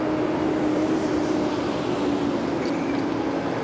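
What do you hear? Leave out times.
Steady traffic rumble from road vehicles.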